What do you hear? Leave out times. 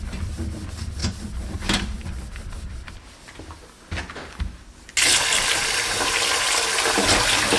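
Cloth rubbing on a kitchen countertop with scattered knocks.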